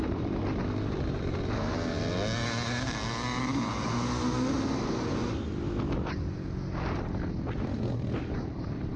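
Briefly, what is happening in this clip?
Engine of a small off-road trail machine running under throttle, heard from the rider's own vehicle.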